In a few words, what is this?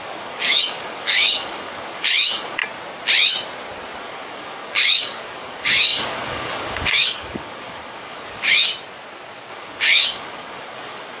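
jay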